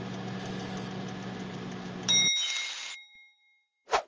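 Microwave oven humming steadily while it runs, then cutting off with a bright ding a little past halfway, the end-of-cycle bell ringing on for about a second.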